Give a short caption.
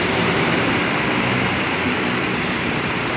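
A Hino coach's diesel engine running, a loud, steady rumble mixed with the wider noise of the bus.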